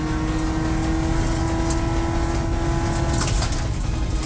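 Subaru Impreza GC8's flat-four engine pulling at steady revs, its note rising gently, heard from inside the cabin over a heavy rumble of tyres on gravel. Short scattered ticks run through it, typical of loose stones flicking against the car's underside.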